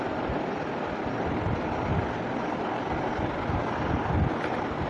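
Steady background noise, an even rushing hiss with fluttering low rumble underneath, and one light tick about four seconds in.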